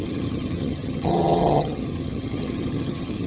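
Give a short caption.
Echo PE-280 edger's two-stroke engine running roughly at low revs.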